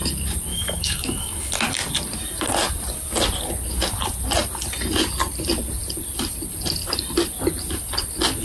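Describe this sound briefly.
Close-up chewing of a crunchy raw vegetable with chili paste: a steady run of short crunches and mouth clicks, with a few louder crunches scattered through.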